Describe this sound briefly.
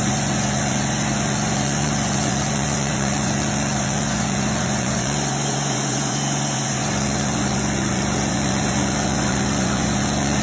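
Wide portable bandsaw mill running steadily at an even pitch while its band blade saws through a large ash log.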